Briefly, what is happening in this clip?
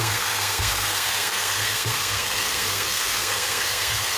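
Chopped bacon and onions sizzling steadily in oil in a skillet, with a wooden spoon stirring and knocking lightly against the pan a few times.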